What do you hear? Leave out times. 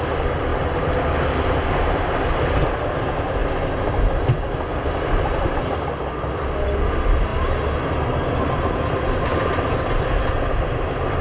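Heavy diesel earthmoving machinery working: a loud, steady engine rumble with irregular knocks and clatter throughout.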